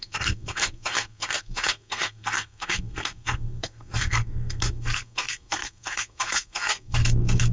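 A spoon scraping round inside a stainless steel mesh strainer, working thick ground tomato and green chilli purée through the mesh in quick strokes, about four a second, heavier near the end.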